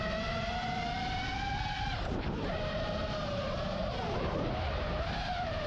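FPV racing quadcopter's brushless motors whining as heard from the GoPro mounted on the drone, the pitch rising and falling with the throttle. The pitch drops sharply about two and a half seconds in and again around four and a half seconds, as the throttle is chopped, with a rush of wind noise underneath.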